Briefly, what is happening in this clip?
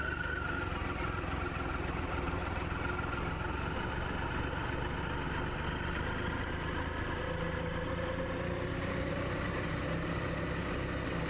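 Motorcycle engine running steadily at low town speed, its pitch slowly rising and falling as it rides.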